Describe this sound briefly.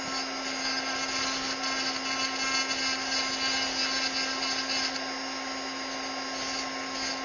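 A handheld rotary tool (a knockoff Dremel) running steadily with a cutoff wheel, grinding into a key to deepen the cut for its last pin.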